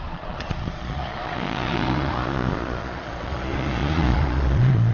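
Street traffic with cars passing close by. The low hum of an engine swells toward the end as a vehicle comes past.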